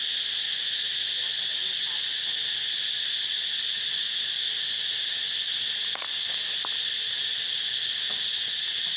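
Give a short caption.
Steady, unbroken high-pitched insect chorus.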